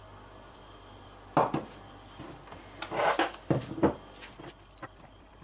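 Glassware handled on a tabletop: a sharp knock about one and a half seconds in, then a short scrape ending in a clunk as a glass bowl is moved and set down, two more knocks, and a few faint clinks of a metal spoon in the glass bowl as mixing of the sourdough starter begins.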